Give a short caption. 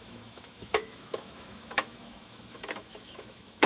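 Irregular clicks and knocks as an induction cooker's glass-topped upper housing is lined up and pressed down onto its plastic base.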